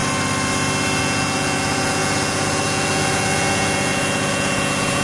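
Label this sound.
truck engine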